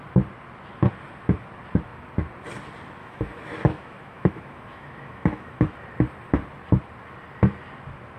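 Plastic nozzle of a tacky glue bottle tapping down on a foam core board as dots of glue are dabbed on one after another: a string of short, sharp taps, roughly two a second and unevenly spaced, with a soft rustle of handling about two and a half seconds in.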